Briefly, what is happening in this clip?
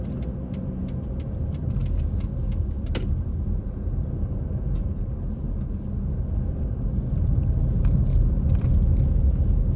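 A car driving on a city street.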